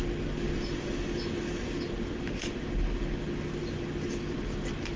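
Yu-Gi-Oh trading cards being handled and swapped between the fingers: two sharp clicks about two and a half seconds apart and faint light ticks, over a steady low hum.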